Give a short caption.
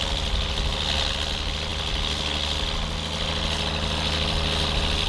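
Ford TW25 tractor's turbocharged six-cylinder diesel running steadily under load while pulling a flatlift through stubble, with a steady high whine over the low engine note.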